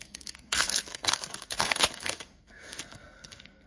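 Foil trading card pack being torn open: a run of loud crinkling and tearing about a second in, fading to softer crinkling past the middle.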